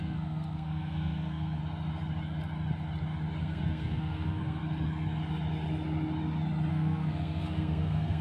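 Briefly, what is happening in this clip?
Combine harvester running steadily while harvesting sunflowers.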